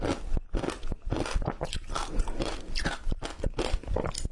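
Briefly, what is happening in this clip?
Shaved ice being crunched and chewed: a dense, continuous run of crisp crunches.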